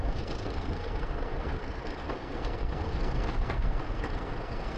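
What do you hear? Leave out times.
Class 31 diesel locomotive D5627 (31203) working a loaded coaching-stock train, its English Electric 12SVT engine running under a steady rumble.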